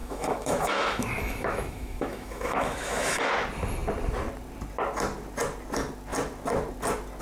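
Chef's knife dicing carrots on a plastic chopping board. At first there are irregular knocks and slicing scrapes, then from about five seconds in a steady run of knife knocks, about three a second.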